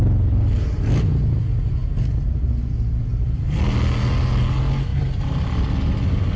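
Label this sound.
motorcycle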